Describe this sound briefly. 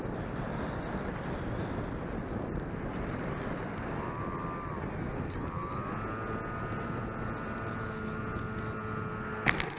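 Onboard audio of an E-sky Eyas electric RC plane in low flight: steady rushing airflow with the motor's whine gliding up and holding as the throttle changes.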